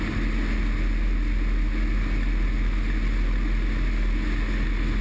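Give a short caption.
Rotax 447 two-cylinder two-stroke engine of a Pegasus XL microlight trike running at a steady cruise, under a heavy rumble of wind buffeting the wing-mounted camera in flight.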